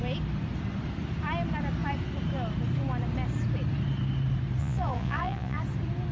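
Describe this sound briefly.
Steady low rumble of road traffic under two young women's voices talking in turns.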